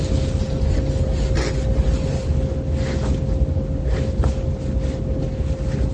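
Dry cleaning wipe rubbing over the glass screen of an iPhone 11 Pro Max in short, uneven strokes, with a faint steady hum underneath.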